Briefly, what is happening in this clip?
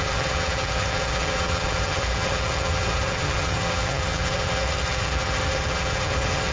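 A steady low hum with a stack of fainter steady overtones above it, unchanging in pitch and level.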